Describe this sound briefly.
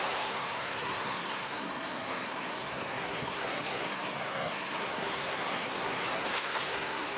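Slow-moving queue of traffic: diesel bus and coach engines running close by among cars, with short hisses of bus air brakes now and then.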